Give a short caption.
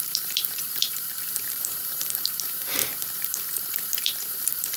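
A thin stream of tap water trickling steadily into a bathroom sink.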